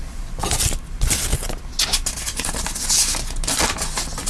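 Paper instruction leaflet being handled and unfolded, rustling and crinkling in a run of short, irregular bursts.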